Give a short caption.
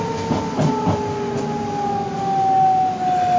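Electric commuter train's traction motors whining in several tones that fall slowly in pitch as the train slows for a station, over a steady rumble heard from inside the carriage. A few sharp clicks from the wheels over the track.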